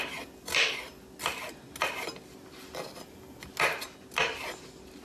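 Kitchen knife chopping a green bell pepper on a wooden cutting board: about six sharp knocks of the blade on the board, unevenly spaced, with a pause of about a second and a half in the middle.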